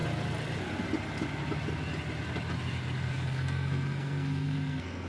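Tractor diesel engine running steadily under way, with a few light knocks and rattles. About four and a half seconds in it gives way abruptly to a backhoe loader's diesel engine running at a steady, higher-pitched hum.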